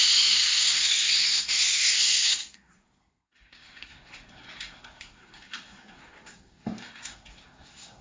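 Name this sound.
spray can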